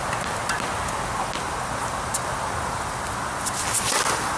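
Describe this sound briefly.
Two tennis serves.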